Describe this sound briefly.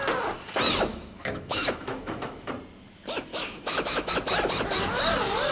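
Hand-held pneumatic drill on an air hose, drilling sheet metal. It gives a steady whine.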